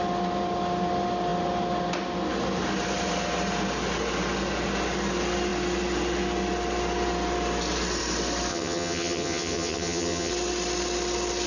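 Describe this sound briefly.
Vertical belt sander running steadily.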